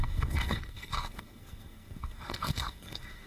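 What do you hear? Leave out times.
Handling noise on a wired microphone and its cable.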